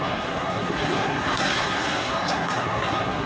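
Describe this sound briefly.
Ice hockey arena during play: spectators' voices over a steady echoing hall noise, with a few sharp knocks of sticks and puck.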